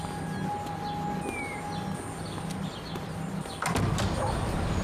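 A low hum pulsing on and off at an even pace, then about four seconds in a single sharp bang like a door shutting, after which there is a livelier outdoor background with small clicks.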